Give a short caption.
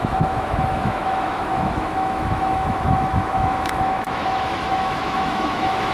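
JR East 701 series electric train pulling in and running along the platform, its wheels clattering over the rail joints. A level-crossing warning bell rings steadily underneath.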